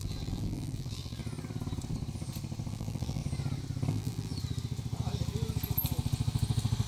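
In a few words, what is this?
motorcycle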